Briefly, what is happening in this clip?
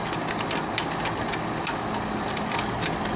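Light, irregular clicks of metal as a long camshaft pulley bolt is spun out of its threads by hand, over a steady faint hiss.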